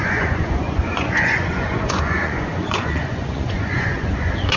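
Crows cawing, short harsh calls every second or so, over a low steady rumble with a few faint clicks.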